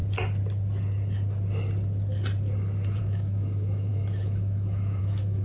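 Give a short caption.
Hands handling raw duck skin and pushing toothpicks through it to pin the stuffed cavity shut.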